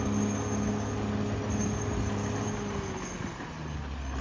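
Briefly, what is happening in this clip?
Caterpillar D6R XL bulldozer's diesel engine running steadily.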